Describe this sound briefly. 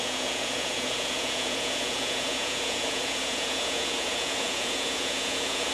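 Countertop blender motor running, puréeing a thick mix of split peas, water and seasonings. It spins up within a moment with a quick rising whine, holds a steady high whine.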